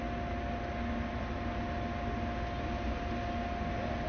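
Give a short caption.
Tugboat's diesel engines running steadily under load while the tug pushes against a ship's hull: a constant low drone with a steady whine over it.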